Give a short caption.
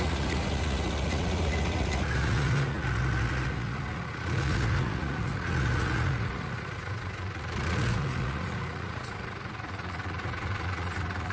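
Ursus C-330 tractor's two-cylinder diesel running as its front loader works a manure heap.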